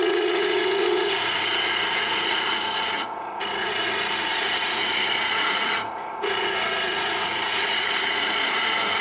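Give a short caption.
Carbide-tipped finishing tool scraping the inside of a spinning kiln-dried cherry turning on a wood lathe: a steady, hissing cut in several passes.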